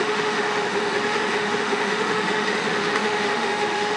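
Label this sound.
lathe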